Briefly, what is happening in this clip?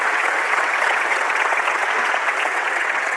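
Congregation applauding, a dense patter of many hands clapping that slowly tapers off.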